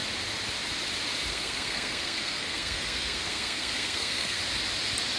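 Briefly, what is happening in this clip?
Steady outdoor rushing hiss.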